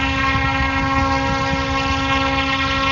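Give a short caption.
Freight train rolling past with a steady low rumble.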